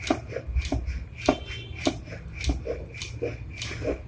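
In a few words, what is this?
rolling pin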